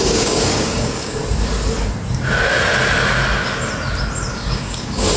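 A person breathing slowly in and out while resting in a stretch: faint, airy breaths, each lasting two to three seconds.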